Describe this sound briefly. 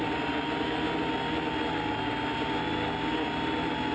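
Multirotor drone's electric motors and propellers whining steadily, heard up close from its own onboard camera.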